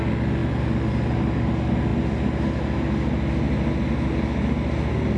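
Engine of an XCMG XE15R mini excavator running steadily with a fast, even pulse, as the machine's upper structure swings around on its tracks.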